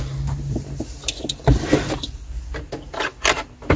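Plastic dashboard trim, the instrument cluster surround, being handled and worked into place, giving a scatter of light, irregular clicks and knocks.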